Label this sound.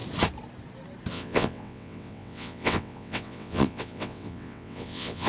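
handling noise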